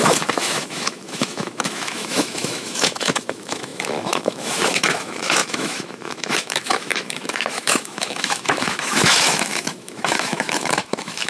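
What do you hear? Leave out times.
Toy packaging being pulled and torn open by hand: a long run of irregular crackling, tearing and crinkling of cardboard and plastic.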